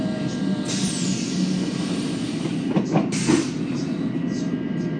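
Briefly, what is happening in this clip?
Long Island Rail Road M7 electric train running, heard from inside the car: a steady low rumble with a faint whine.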